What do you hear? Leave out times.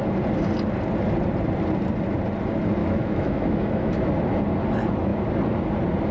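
Steady low rumble of a car's engine and road noise heard inside the cabin.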